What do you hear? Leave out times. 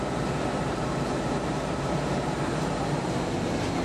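Diesel engine of an Austrian-built multiple tie tamper (track tamping machine) running steadily at standstill, a loud low running noise with a faint high whine over it.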